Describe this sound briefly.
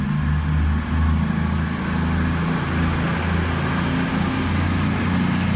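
Diesel train engine running, a low drone that shifts in pitch a few times.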